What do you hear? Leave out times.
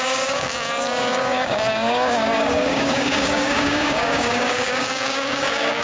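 Super 1600 rallycross cars racing, several engines revving up and dropping back through gear changes and corners, their pitches overlapping and rising and falling all through.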